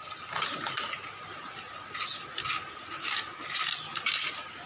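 Plastic Beyblade parts and packaging being handled: scattered small clicks and brief crinkles, several in quick succession in the second half.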